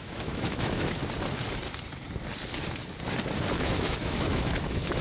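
Strong gusting wind buffeting and shaking a tent, with wind rumbling on the microphone; the gust grows louder about two and a half seconds in.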